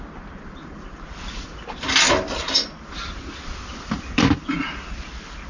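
A short rustle about one and a half seconds in, then a single sharp knock about four seconds in, from a seated person moving and handling a metal mug.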